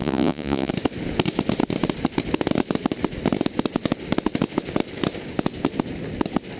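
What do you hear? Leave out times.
Fireworks finale.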